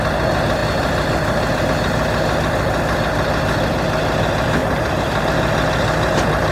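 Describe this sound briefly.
Scania R144 truck's V8 diesel engine running steadily while its loader crane is worked hydraulically, the boom lowering and lifting.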